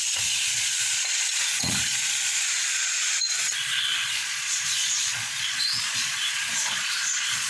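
Cubed raw chicken sizzling in hot oil with garlic and ginger in a steel kadhai, stirred with a spoon that scrapes and knocks against the pan now and then. One sharp click about three seconds in.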